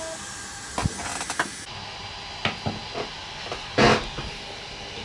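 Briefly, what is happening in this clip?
Prusa i3 MK2S 3D printer loading filament.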